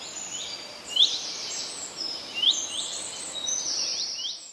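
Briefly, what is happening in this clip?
Birds chirping.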